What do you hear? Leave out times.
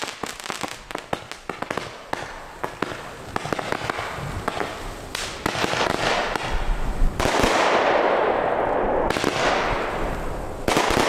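Consumer firework batteries firing.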